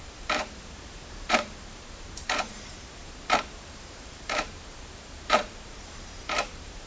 Shueilin Township, Yunlin - Clock sound
On the second floor, Clock sound, Zoom H6 M/S
雲林縣(Yunlin County), 中華民國, 31 January 2014